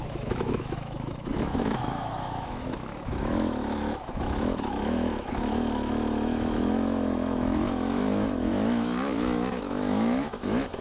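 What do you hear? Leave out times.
KTM enduro dirt bike engine ridden slowly over technical single track, the throttle worked on and off so the revs rise and fall over and over.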